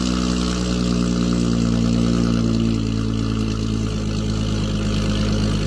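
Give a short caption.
Audi A7 3.0T's supercharged V6 idling through an ARMYTRIX cat-back valved exhaust, a steady deep drone with no sharp revs.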